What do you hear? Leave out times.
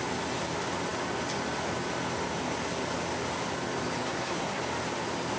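Steady drone of a heavy engine running at a constant speed, a broad rushing noise with faint steady tones in it.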